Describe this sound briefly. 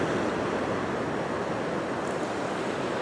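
Ocean surf breaking and washing up the beach: a steady rush of waves.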